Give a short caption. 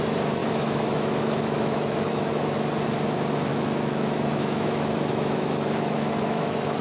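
Boat engine running steadily: a constant droning hum with several steady tones.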